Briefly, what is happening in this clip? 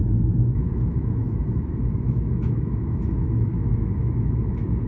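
Steady, low cabin roar of a Boeing 737 MAX 8 airliner in flight, the engine and airflow noise heard from a window seat.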